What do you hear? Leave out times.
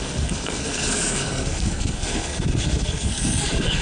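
Passenger fast ferry's engines running with a steady low drone while water pours from outlets in its hull side and splashes into the sea.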